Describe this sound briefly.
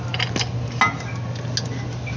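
The metal chain of a chain-type oil filter wrench clinking and rattling against the oil filter canister as the wrench is set round the filter and tightened. A handful of sharp clinks.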